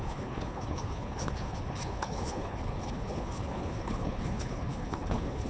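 Steady outdoor background noise with two sharp knocks about three seconds apart, tennis ball impacts during play.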